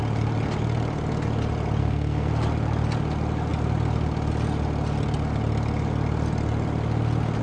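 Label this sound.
engine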